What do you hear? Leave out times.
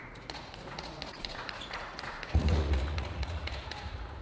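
Table tennis ball clicking off bats and table in a quick irregular series, over a hall's steady background.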